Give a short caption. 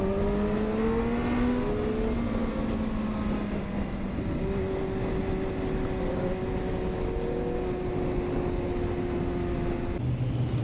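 Motorcycle engine heard from the rider's seat while riding on a highway.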